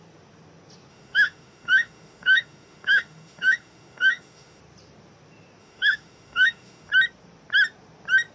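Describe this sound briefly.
Toucan calling.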